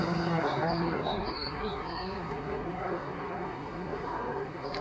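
Steady drone of a helicopter's engine and rotors that eases off after about a second and a half. Over it, a small bird repeats short, high, down-slurred chirps about twice a second, pauses, and starts again near the end.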